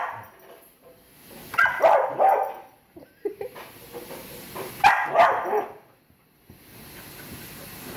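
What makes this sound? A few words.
dog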